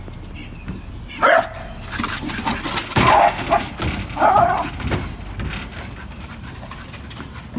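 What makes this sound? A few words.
dog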